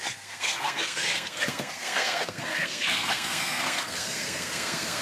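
Vacuum cleaner running, its hose nozzle drawn along the car's floor carpet and seat rail; the rush of air wavers as the nozzle meets the surfaces, then evens out about four seconds in.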